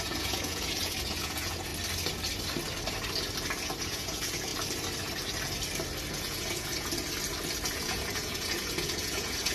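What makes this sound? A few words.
washing machine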